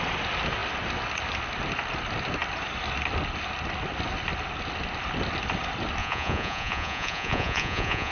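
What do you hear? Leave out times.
Wind noise and road rumble on a bicycle-mounted camera while riding in traffic, with a few sharp clicks.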